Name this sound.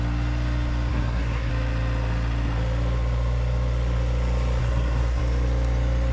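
diesel engine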